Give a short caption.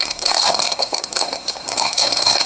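Clear plastic packaging bag crinkling and rustling in irregular bursts as sheets of sticker labels are handled and pulled from it.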